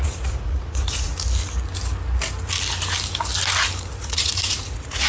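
Footsteps crunching on dry fallen leaves: irregular crackling steps, loudest about two and a half to three and a half seconds in and again near the end, over a low rumble.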